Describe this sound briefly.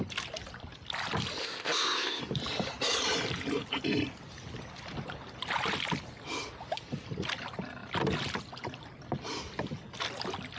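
Rowboat oars working the water: irregular splashing and swishing strokes.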